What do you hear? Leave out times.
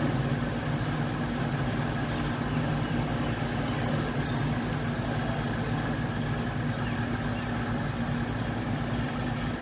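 MAN TGS 26.320 garbage truck's diesel engine idling, a steady low hum that holds an even level throughout.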